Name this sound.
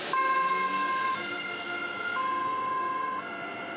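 siren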